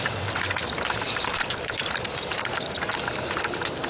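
Footsteps on asphalt: a German Shepherd's claws and pads clicking on the pavement with a person's steps alongside, a quick irregular series of light clicks and taps.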